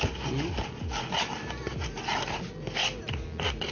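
A spoon scraping and squeaking against the inside of a foam cup as it stirs and mashes a wet mix of crushed crackers, oatmeal and juice, in repeated strokes with a couple of sharper scrapes.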